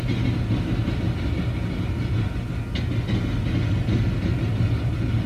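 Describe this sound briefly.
Empty coal hopper cars of a freight train rolling past, a steady low rumble of steel wheels on rail with a few faint clicks.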